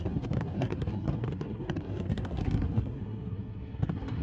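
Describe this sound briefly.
Large fireworks display going off nonstop.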